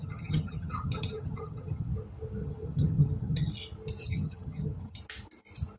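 Plastic forks and spoons clicking and scraping against paper plates while noodles are eaten: an irregular run of sharp ticks, with some noodle slurping.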